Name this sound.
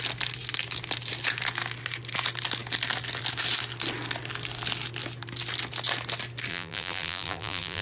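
card pack wrapper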